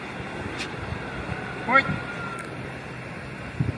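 A single short voiced call about two seconds in, over a steady background hiss.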